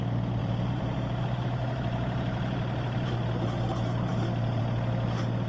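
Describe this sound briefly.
John Deere 4210 compact tractor's three-cylinder diesel engine running steadily.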